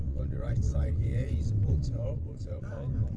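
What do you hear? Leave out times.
Car interior driving noise: the steady low rumble of the engine and tyres on the road, heard from inside the cabin.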